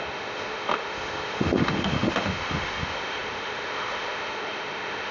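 Steady outdoor wind hiss on the microphone, with a cluster of sharp clicks and knocks from about half a second to two and a half seconds in.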